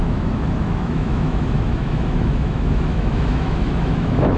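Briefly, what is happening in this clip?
Wind buffeting the microphone over the steady low drone of a ship's engine and exhaust, with a few even hum tones and no change in level.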